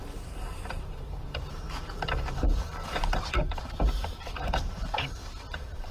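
Handling noise of a camera being picked up and repositioned: scattered clicks, knocks and rubbing, with three louder bumps about two and a half to three and a half seconds in.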